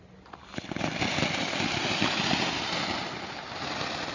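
A Lesli ground firework fountain catches about half a second in. It then sprays sparks with a loud, steady hiss and fine crackling.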